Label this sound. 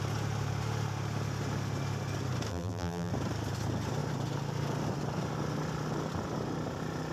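motorcycle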